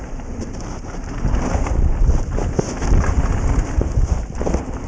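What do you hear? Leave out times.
Wind buffeting a helmet-mounted camera's microphone, with tyres crunching and the mountain bike rattling over a rough dirt and gravel trail.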